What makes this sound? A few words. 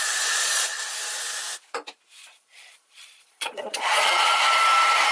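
hair dryer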